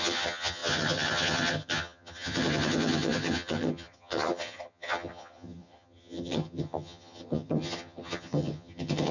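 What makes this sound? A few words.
mallet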